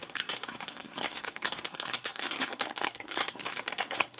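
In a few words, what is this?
candy wrapper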